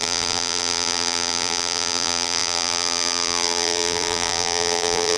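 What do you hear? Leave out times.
Align T-Rex 500 electric RC helicopter spooling up and lifting off.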